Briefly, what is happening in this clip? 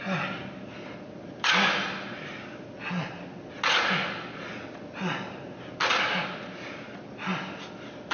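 A man breathing hard through dumbbell Romanian deadlift reps.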